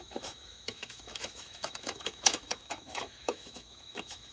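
Irregular light clicks and taps of an engine-bay cover being worked off by hand.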